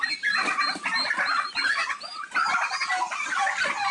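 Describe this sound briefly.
A flock of domestic turkeys calling all at once: a continuous, dense chatter of many overlapping clucks and calls with no pauses.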